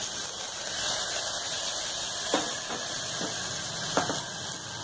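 Chopped onion, curry leaves and whole spices sizzling in hot oil in a small pressure cooker, a steady hiss.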